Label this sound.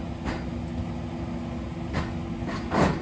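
heat exchanger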